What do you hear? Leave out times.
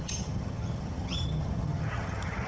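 Disposable lighter clicked to light a cigarette.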